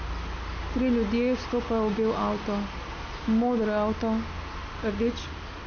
writing reading window, Karl Liebknecht Straße, Berlin, Germany - may 19 2013, 10:41